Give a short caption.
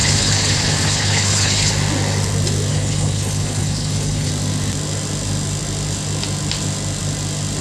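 Steady low hum of a hot-air rework station.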